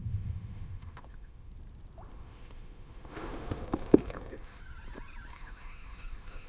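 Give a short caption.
Water splashing and trickling around a kayak in several spells.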